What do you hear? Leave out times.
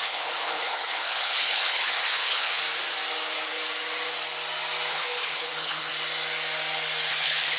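Corded electric palm sander running steadily, its pad pressed against a wall to sand down dried wall putty.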